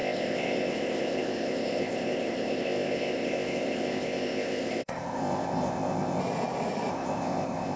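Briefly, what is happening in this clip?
Butane torch with a large burner tip firing into a paint-tin furnace to melt aluminium: a loud, steady roar of flame, broken by three abrupt cuts.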